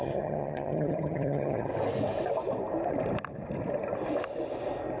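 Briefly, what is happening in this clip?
Scuba regulator breathing underwater.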